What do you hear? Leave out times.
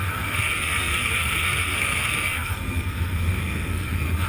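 Wind noise on the camera's microphone during a descent under an open parachute canopy: a steady low rumble.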